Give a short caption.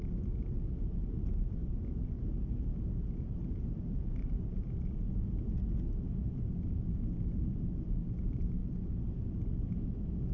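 A car driving on a snow-packed road, heard from inside the cabin: a steady low rumble of tyres and engine.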